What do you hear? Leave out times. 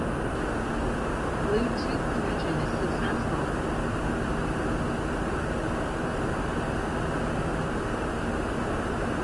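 Steady road and engine noise of a Mercedes-Benz car cruising through a road tunnel, heard from inside the cabin as an even rumble with no changes.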